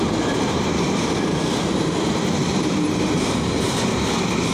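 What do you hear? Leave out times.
A freight train of tank wagons starts off and rolls slowly past, its wheels clattering and grinding on the rails without a break.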